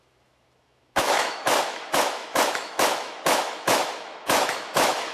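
AR-15 rifle firing ten rapid semi-automatic shots, about two a second, starting about a second in. Each sharp crack trails off in echo.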